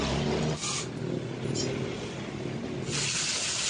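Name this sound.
spray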